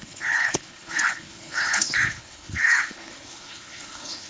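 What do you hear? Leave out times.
A bird calling over and over.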